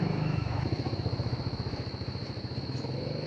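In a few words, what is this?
motorbike engine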